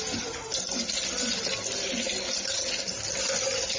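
Coated shrimp deep-frying in a pot of hot oil: a steady sizzling hiss with scattered crackles and pops, a sharp pop near the end.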